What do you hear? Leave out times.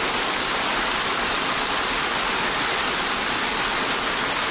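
Steady rain falling, an even hiss of many drops that holds unchanged throughout.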